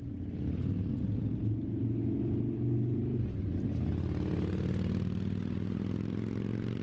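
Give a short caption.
Turbocharged Subaru WRX flat-four engine and exhaust as the car pulls away and drives off.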